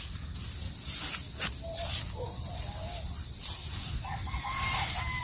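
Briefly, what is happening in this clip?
Insects buzzing high and steady with a pulsing chirp, corn leaves rustling and crackling as they are brushed past, and chickens calling.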